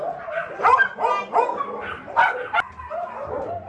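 A dog whining and yipping in a run of short calls that bend up and down in pitch, quieter near the end.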